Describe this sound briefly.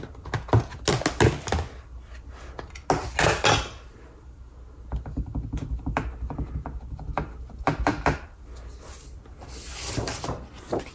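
Paper-crafting handling sounds: cardstock and paper being moved and rustled on a work table, with irregular thunks and taps in clusters and quiet gaps between them.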